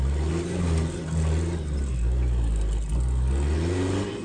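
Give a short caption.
Toyota Land Cruiser pickup's engine driving hard over an off-road trial course, its revs rising and falling again and again with short dips as the driver works the throttle.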